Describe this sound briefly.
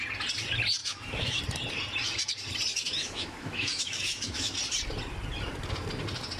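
A breeding-room flock of budgerigars chattering, warbling and squawking all at once in a dense, continuous twitter: the courtship calls of budgies in breeding condition.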